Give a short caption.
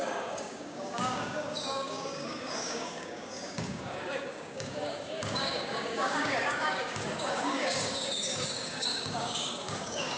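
Indoor basketball game: the ball bounces on the hardwood court amid players' shouts, all echoing in a large gym.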